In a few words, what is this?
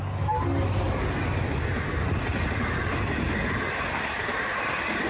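train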